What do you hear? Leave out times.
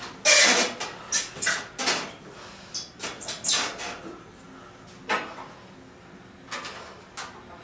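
Irregular metallic clanks, knocks and clicks from a home gym machine as it is handled between exercises.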